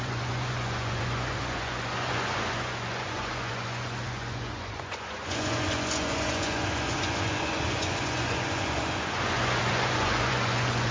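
Steady outdoor rushing noise with a low hum like a running engine. After a cut about five and a half seconds in, a steady engine drone with a few held tones comes in for several seconds, then the rushing noise carries on.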